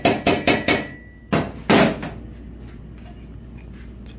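A metal spoon knocked about six times in quick succession against a stainless steel cooking pot, which rings on briefly, then two more knocks about one and a half seconds in.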